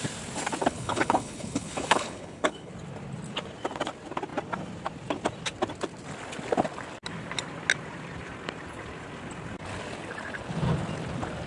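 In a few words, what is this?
frying oil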